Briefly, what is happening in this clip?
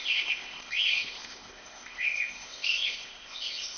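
Small birds chirping and singing in quick, sharp notes again and again.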